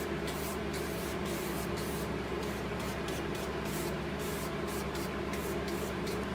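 Flat paintbrush stroking matte medium onto collage paper: a quick, irregular run of faint scratchy brush strokes over a steady low hum.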